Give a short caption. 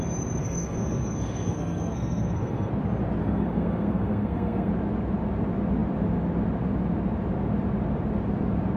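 NJ Transit multilevel commuter train at a station platform: a steady, dense rumble and hum of the train's equipment throughout.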